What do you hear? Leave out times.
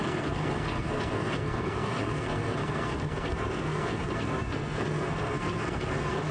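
Metal lathe running steadily while turning a steel part for a hydraulic cylinder: a constant machine hum with several steady higher tones.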